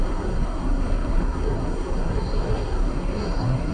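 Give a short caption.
Boeing 737-400 freighter's twin CFM56-3 turbofans running at taxi idle: a steady rumble with a faint thin whine.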